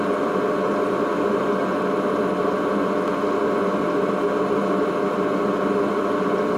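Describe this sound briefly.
A steady machine hum made of several steady tones, unchanging throughout.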